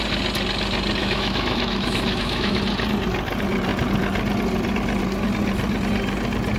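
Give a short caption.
Massey Ferguson tractor's diesel engine running steadily under load, pulling a trailer piled with dry maize stalks.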